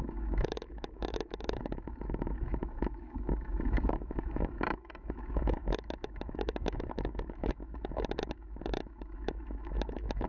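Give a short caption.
Mountain bike riding fast down a rough dirt singletrack, heard from a camera mounted on the bike: wind buffets the microphone steadily, and the bike and its mount rattle and knock over roots and rocks.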